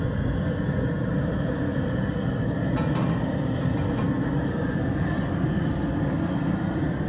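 Steady roar of the propane burner heating a crawfish boil pot, with a few sharp metallic clinks about two and a half seconds in as the aluminium lid is set on the pot.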